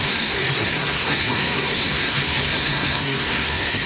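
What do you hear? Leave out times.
Water running steadily into a bath, with a faint steady hum beneath it.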